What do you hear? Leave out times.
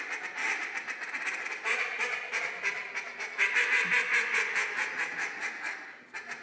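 Hand-held duck call blown in a competition live-duck routine imitating a mallard hen: long runs of fast quacks, in about five sequences with brief breaks between them.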